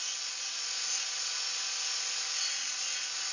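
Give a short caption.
Ameribrade belt grinder running with a wooden handle piece pressed against its sanding belt.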